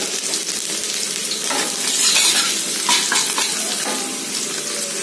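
Chopped garlic sizzling in hot oil in a stainless steel wok, with a metal spatula scraping and clinking against the pan as it is stirred, mostly around the middle.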